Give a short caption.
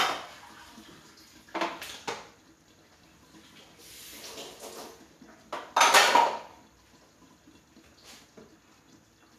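Kitchen sounds.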